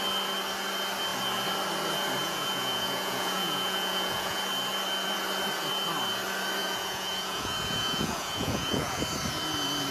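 Ryobi One+ 18V hybrid leaf blower running on battery power: a steady rush of air with a high fan whine and a low motor hum. The rush turns gustier near the end.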